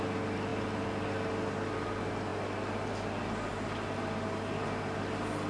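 A steady mechanical hum with an even hiss, unchanging throughout.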